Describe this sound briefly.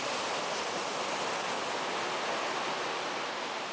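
Surf breaking on a sandy beach.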